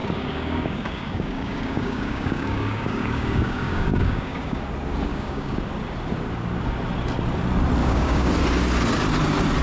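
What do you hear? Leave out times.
Street traffic.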